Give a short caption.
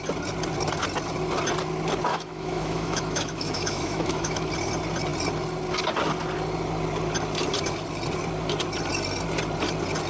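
NT18K mini excavator's engine running steadily under working load, with frequent cracks, clatters and knocks as the excavator pushes and breaks through a pile of old boards and corrugated sheet metal.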